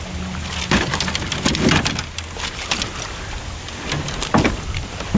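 A handful of scattered knocks and clunks against a small aluminum jon boat while the bass is handled in the landing net, over a low steady rumble.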